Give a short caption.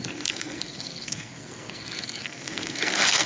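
Dry leaves and twigs rustling and crackling as wild fruit stems are handled.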